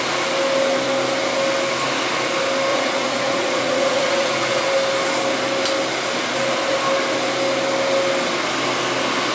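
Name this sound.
vacuum cleaner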